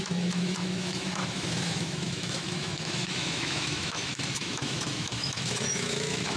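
Small hammer striking nails into a bamboo ladder's rail, irregular light knocks, with a heavy steel hammer head held underneath as a backing block. A steady low drone is the loudest sound throughout.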